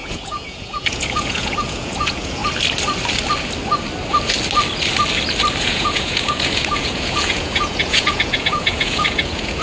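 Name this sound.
bird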